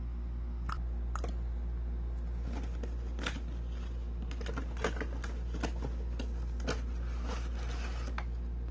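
Cardboard toy box and clear plastic packaging tray being handled and opened: scattered clicks, crinkles and short scrapes over a steady low hum.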